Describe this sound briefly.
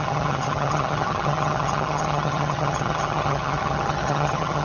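Cessna 172B's Continental six-cylinder engine running steadily at low power, a constant drone.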